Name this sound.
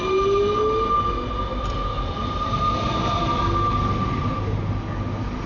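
electric train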